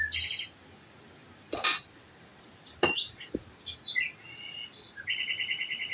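Small songbirds chirping and trilling, ending in a fast, evenly pulsed trill in the last second and a half. Two sharp knocks come about one and a half and two and a half seconds in.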